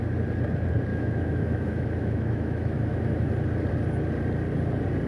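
Engine of the vehicle carrying the camera running steadily while it travels along the road, with an even rushing of tyres on the wet asphalt.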